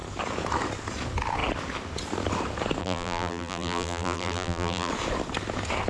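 Ice skate blades scraping and gliding over rough outdoor canal ice in repeated strides, over a steady low rumble of wind on the microphone.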